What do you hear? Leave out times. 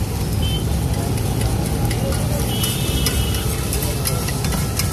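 Steel spatula scraping and tapping on a large flat iron griddle, chopping tomato and onion as they sizzle in melted butter; the clicks come thick and irregular over a steady low rumble.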